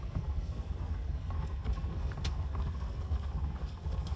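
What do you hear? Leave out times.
Jeep driving on a gravel road, heard from inside: a steady low rumble of engine and tyres.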